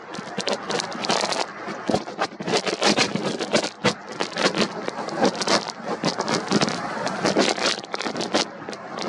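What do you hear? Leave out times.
Strong wind buffeting the camera's microphone, heard as an irregular crackling rush of gusts.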